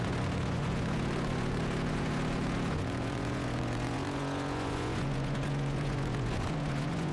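Suzuki M109R's V-twin engine running at motorway speed with wind rush. About two and a half seconds in, its note climbs steadily for about two seconds, drops suddenly, then steps up again near the end.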